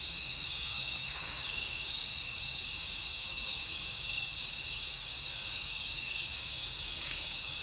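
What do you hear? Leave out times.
Steady high-pitched insect chorus.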